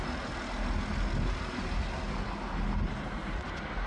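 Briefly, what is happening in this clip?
A large marina boat forklift's engine running while it carries a boat on its forks.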